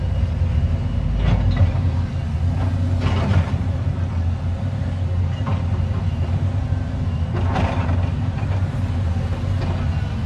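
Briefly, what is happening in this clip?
Caterpillar excavator's diesel engine running steadily as a low hum while it digs, with a few short bursts of noise from the working arm and bucket now and then.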